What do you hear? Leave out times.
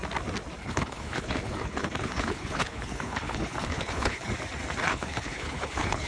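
Semi truck's Cat C15 diesel running through straight pipes as it drives along, heard through heavy wind noise on the microphone.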